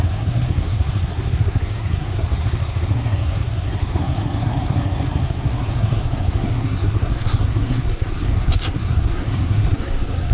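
Quad ATV engines idling steadily. From about seven and a half seconds in, one engine is revved in uneven bursts as the quad moves off.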